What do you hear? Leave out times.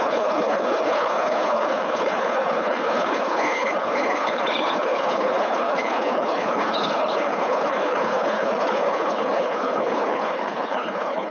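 Steady road and engine noise heard from inside a moving car.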